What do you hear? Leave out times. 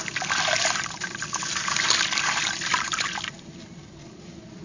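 Blocks of dry, gritty sandy clay dipped into muddy water and crushed by hand: water sloshing and trickling, with gritty crumbling and a fizzing as the dry dirt soaks and foams.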